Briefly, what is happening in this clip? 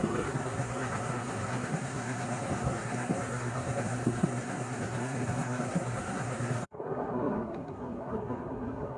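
Diesel-hauled passenger train running along the track, with steady rumble and wheel clatter over the rails.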